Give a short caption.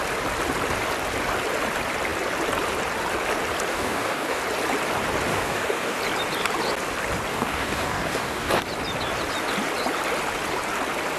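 Shallow mountain stream flowing steadily over flat rock shelves, an even rush of water, with a single sharp click late on.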